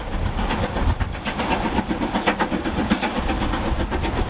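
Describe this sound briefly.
Steam-hauled passenger train passing close by: BR Standard Class 4 2-6-4 tank 80080 and Bulleid Battle of Britain class 34072 '257 Squadron' double-heading under steam with rapid exhaust beats. The coaches follow, their wheels clicking over the rail joints.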